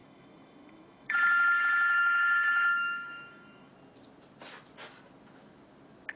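BlackBerry phone ringing with an incoming call: one burst of its trilling ringtone about a second in, lasting about a second and a half before fading. A few faint clicks follow near the end.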